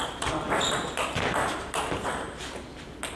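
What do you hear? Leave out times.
Celluloid-type table tennis ball struck back and forth in a rally.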